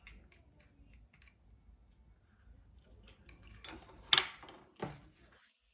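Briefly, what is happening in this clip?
Chopsticks and a stoneware spoon clicking and clinking against ceramic dishes.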